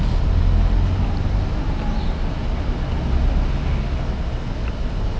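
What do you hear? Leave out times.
Low, uneven rumbling background noise with no speech, strongest in the deep bass and pulsing in strength.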